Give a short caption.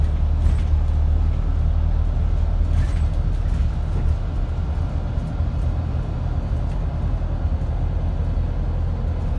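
Wright StreetDeck double-decker bus under way, heard from the upper deck.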